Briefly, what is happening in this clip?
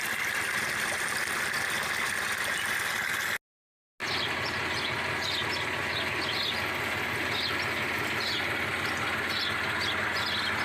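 Water pouring from a black irrigation pipe into a flooded earthen basin around a tree, a steady rushing and gurgling.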